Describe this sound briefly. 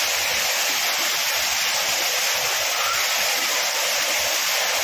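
Steady rushing of a tall waterfall pouring down a rock cliff, an even hiss with no change in level.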